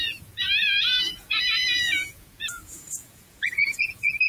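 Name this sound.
animal call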